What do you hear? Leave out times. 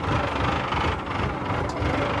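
High-clearance tractor engine running steadily while it drives through sugarcane rows with its weeding cultivator working, with frequent short clatters and knocks from the machine and implement.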